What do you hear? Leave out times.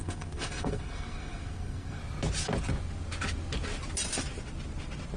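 Black-painted board diorama pieces being handled and shifted on a tabletop: a few light knocks and scrapes.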